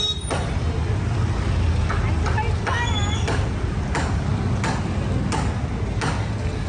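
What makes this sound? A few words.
knocking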